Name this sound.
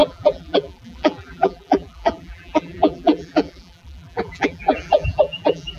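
rooster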